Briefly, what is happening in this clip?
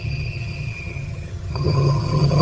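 A woman imitating snoring.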